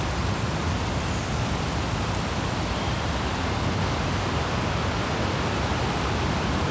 a stop at a quiet pond covered with duckweed and surrounded by thick bushes. big, dense trees pouring a rich, fading swoosh with thousands of their small leaves. sparse bird chirps, a rooster from a nearby farm. at one point a shriveled leaf fell down on the recorder.
Poznan, Poland, 22 June, 12:14